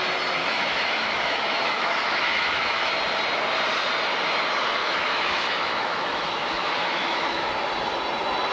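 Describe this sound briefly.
Boeing 747-400's four GE CF6-80C2 turbofan engines at taxi power: a steady, loud jet rumble and hiss with a high whine held throughout.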